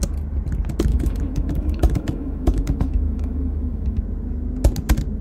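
Computer keyboard typing in irregular runs of keystrokes. The keys thin out after about three seconds, then a few more come near the end.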